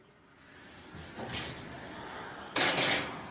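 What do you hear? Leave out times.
Doors, lids and shelves of a steel barbecue smoker being opened and shut: about six sharp metal clanks and bangs.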